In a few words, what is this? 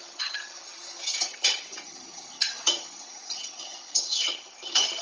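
strainer and pot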